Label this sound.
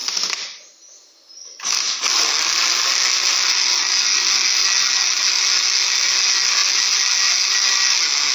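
blender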